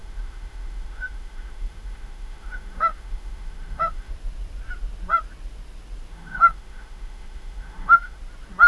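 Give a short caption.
Goose honking.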